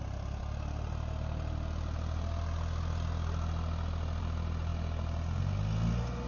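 Farmtrac 60 tractor's diesel engine, without a turbocharger, running steadily under load while it drags a land leveller through loose sandy soil. Its note rises briefly about five and a half seconds in.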